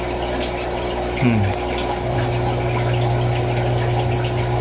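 Aquarium air pump running with a steady hum, and water bubbling from the sponge filter it drives.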